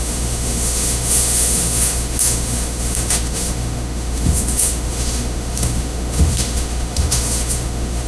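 Paper pattern pieces rustling and crinkling as they are handled and moved over a table, with a few sharp crackles of paper, the loudest about two and a half seconds in.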